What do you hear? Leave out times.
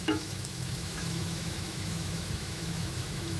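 Chopped onions and whole spices sizzling steadily in hot oil on a high flame, stirred with a spatula in a nonstick pan.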